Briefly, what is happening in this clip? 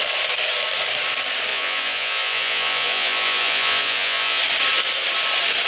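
Model electric trains running on sectional track: a steady rolling hiss of small metal wheels on the rails.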